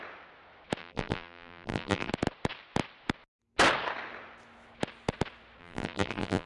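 Firecrackers: a loud bang with a fading hiss, then a run of sharp crackling pops. After a brief break to silence just before three and a half seconds in, the same bang and crackle come again.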